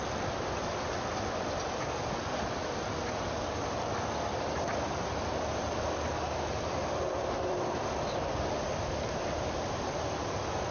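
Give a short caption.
Insects trilling steadily in a high-pitched, evenly pulsing chorus.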